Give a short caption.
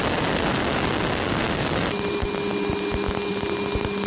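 Voyager 2 Plasma Wave Subsystem data played back as sound: a loud, dense hiss.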